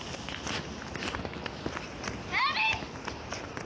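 Light scattered clicks and taps, like footsteps and handling of the phone, with a brief high-pitched child's cry about two and a half seconds in.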